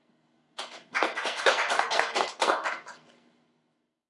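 Audience applauding, starting about a second in and dying away near the end.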